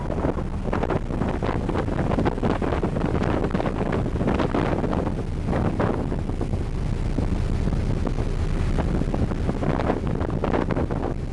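Wind buffeting the microphone in uneven gusts over a steady low rush.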